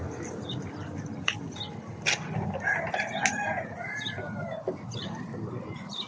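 A rooster crowing once, a drawn-out call starting a little under three seconds in, over a steady outdoor background murmur, with a few short sharp clicks around it.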